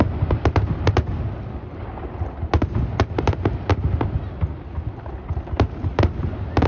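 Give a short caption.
Fireworks display: aerial shells bursting in many sharp bangs and crackles in quick succession, over a continuous low din.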